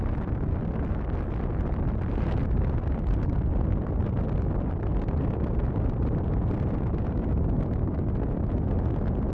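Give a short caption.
Wind blowing hard across the microphone on an exposed mountain top: a steady, loud, low rumbling buffet of wind noise.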